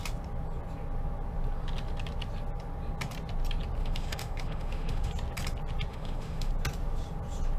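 Computer keyboard typing: scattered, irregular keystrokes and clicks over a faint steady hum.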